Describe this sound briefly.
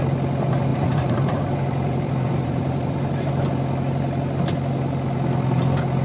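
JCB 3DX backhoe loader's diesel engine running steadily while the backhoe arm digs.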